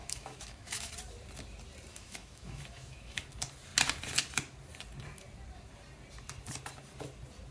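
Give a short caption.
A paper sticker being peeled off its backing and pressed down onto a paper page by hand: scattered soft crackles and rustles.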